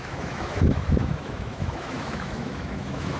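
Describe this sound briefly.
Small waves lapping on the sand under wind noise on the microphone.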